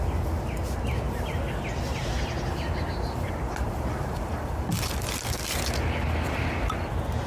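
A plastic saline bottle being opened by hand: a sharp click about four seconds in, then about a second of crinkling as the cap and seal are worked, and another click near the end, over steady outdoor background noise.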